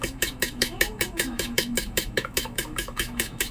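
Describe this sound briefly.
A plastic spoon beats a runny egg mixture in a bowl.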